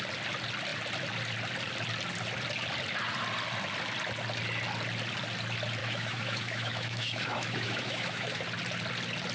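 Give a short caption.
Small creek trickling and running steadily over logs and debris.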